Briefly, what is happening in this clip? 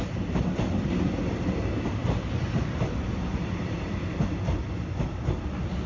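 Taiwan Railways stainless-steel electric multiple unit pulling into a station alongside the platform: a steady rumble with the wheels clicking over the rail joints.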